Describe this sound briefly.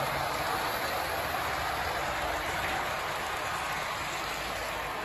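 Electric model train running around its track.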